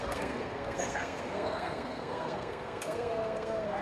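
Hall ambience of indistinct voices at a fencing competition, with a few sharp footfalls and knocks from fencers stepping on the piste.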